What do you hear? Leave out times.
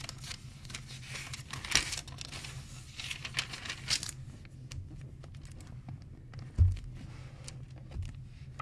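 Thin paper rustling and crinkling in repeated short bursts as pages are handled and turned.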